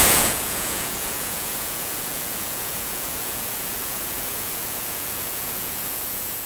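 Compressed air hissing out of the opened tank drain valve of a Porter-Cable pancake air compressor as the tank is emptied. It is loudest at first, settles about half a second in to a steady hiss, and fades away near the end as the pressure runs out.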